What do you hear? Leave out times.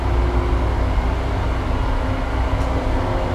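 Inside a moving 1950 Otis single-speed traction elevator car: a steady low rumble and hum of the car travelling, with the cab's ventilation fan running throughout.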